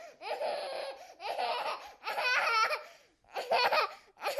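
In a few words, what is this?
baby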